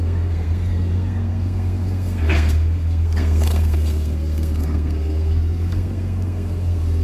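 A steady low mechanical hum throughout, with a rooster crowing in the background and a few short clicks around two and a half to three and a half seconds in.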